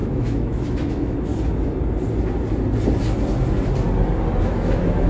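Steady low rumble of a stove burner flame heating an empty aluminium pot, with a few faint ticks.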